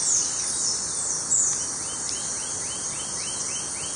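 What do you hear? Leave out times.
Rainforest ambience: a steady, evenly pulsing insect trill.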